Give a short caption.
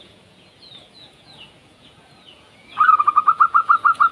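Zebra dove singing: a fast run of short notes.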